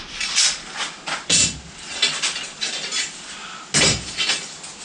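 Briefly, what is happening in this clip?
Forged steel tripod legs clinking and knocking against each other as they are handled.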